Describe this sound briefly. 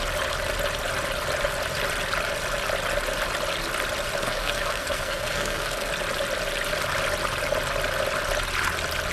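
Steady rain hiss picked up by a trail camera's microphone, with faint scattered drop ticks.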